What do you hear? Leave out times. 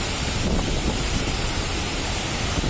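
Loud, steady roar of water discharging from a dam with all its gates open, pouring down the spillway and blasting out as a spray jet, with wind buffeting the microphone.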